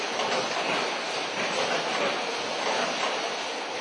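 Pasta bag bundling machine (film overwrapper) running with a steady mechanical noise.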